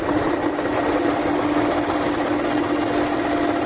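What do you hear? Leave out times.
Helicopter cabin noise heard from inside: a loud, steady drone of turbine engines and rotor, with a rapid, even chop running through it.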